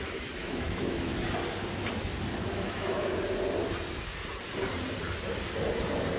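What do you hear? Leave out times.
High-pressure car-wash wand spraying water and foam onto a vehicle: a loud, steady hiss.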